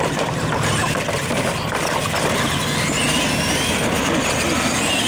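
Radio-controlled monster trucks racing across concrete: motors whining up and down, with the trucks clattering over wooden ramps.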